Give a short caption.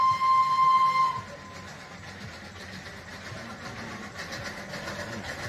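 Two long, steady high-pitched horn blasts.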